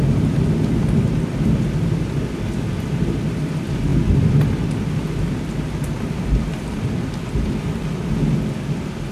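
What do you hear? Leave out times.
Steady rain.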